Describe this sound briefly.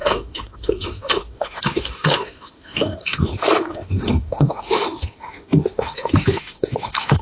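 Close-up eating sounds of two people eating egg curry and rice by hand: chewing and lip smacking, with wet squishing as the curry-soaked rice is mixed and scooped with the fingers. It comes as a steady run of small clicks and smacks, with a few louder bursts.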